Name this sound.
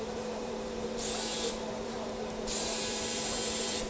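arthroscopic shaver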